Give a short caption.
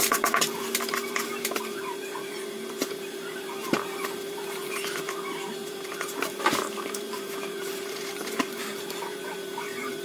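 Pencil scratching on paper.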